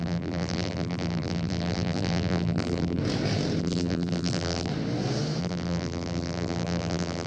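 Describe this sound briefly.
Several sport quad ATVs racing together on a dirt track.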